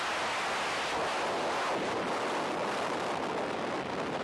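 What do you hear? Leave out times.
Jump plane's engine droning steadily in the cabin.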